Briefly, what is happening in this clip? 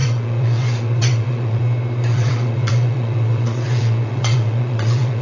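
A steady low hum from the rolled-ice-cream cold plate's refrigeration unit.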